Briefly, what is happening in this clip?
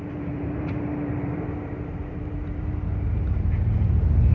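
A machine running with a steady hum.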